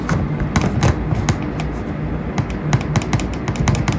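Irregular light clicks and taps from a small 0-4-0 model steam locomotive chassis being handled on the track with power on, one louder click about a second in and quicker clicking in the second half. The locomotive is not running properly.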